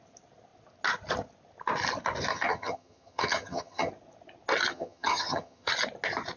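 Spoon scraping ground coconut out of a plastic box into a pot, a series of short scrapes and taps.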